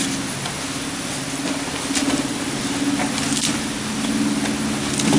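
Siamese kittens play-fighting on carpet: a few light taps, clicks and scuffles of paws, the sharpest about three and a half seconds in, over a steady low hum.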